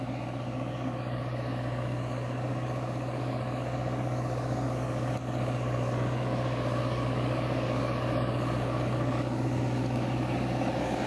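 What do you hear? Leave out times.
Heavy diesel engine running steadily, growing gradually louder.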